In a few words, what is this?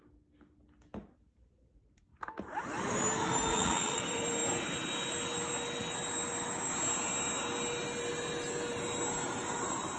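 vacuum cleaner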